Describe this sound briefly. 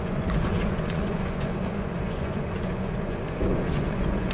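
Steady wind and road rumble on a handlebar-mounted GoPro's microphone while cycling.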